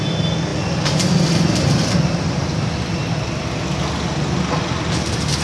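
Electric arc welding on the steel bars of a gate frame: two short crackling bursts of the arc as tack welds are struck, about half a second in and again near the end, over a steady low rumble.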